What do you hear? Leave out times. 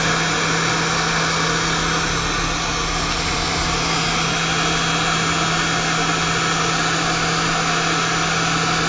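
Heat gun blowing hot air with a steady rush and a low motor hum.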